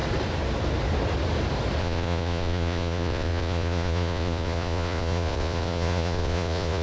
binaural recording made while riding the train from Venice to Udine.
Italy